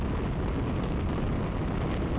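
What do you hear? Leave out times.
Supercharged Studebaker 289 V8 (McCulloch supercharger) running hard at racing speed, heard from the open cockpit with wind noise on the microphone.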